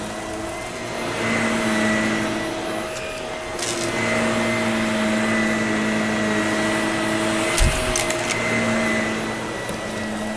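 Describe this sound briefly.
A vacuum cleaner running with a steady motor hum.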